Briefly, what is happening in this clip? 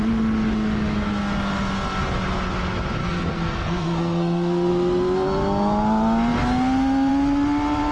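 Kawasaki ZX-6R 636's inline-four engine heard onboard at speed on a race track.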